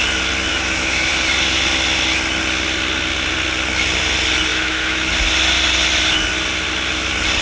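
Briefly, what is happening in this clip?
Powered paraglider in flight: steady wind rush on the microphone, with an unchanging drone from the paramotor's engine and propeller beneath it.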